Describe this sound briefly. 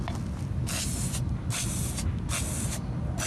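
Aerosol can of Rust-Oleum Universal satin paint-and-primer spraying in short bursts.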